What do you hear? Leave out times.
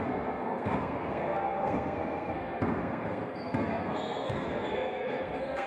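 Basketball bouncing on a hardwood court during play: a string of irregular thuds in a large, echoing sports hall, with players' voices calling out.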